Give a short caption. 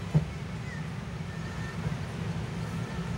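Steady rumble of an LHB passenger coach running on the rails.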